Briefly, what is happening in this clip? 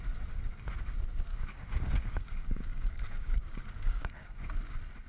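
Mountain bike riding fast down a bumpy dirt singletrack, heard from a helmet camera. Wind rumbles steadily on the microphone under the tyres' rolling noise, with frequent short clicks and rattles from the bike as it hits bumps.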